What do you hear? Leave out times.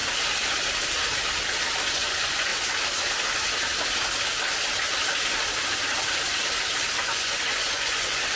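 Small waterfall: a thin stream pouring off a rock ledge and splashing onto rocks, making a steady hiss of falling water.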